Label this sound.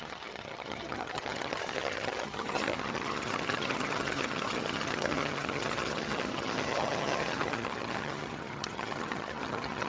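rain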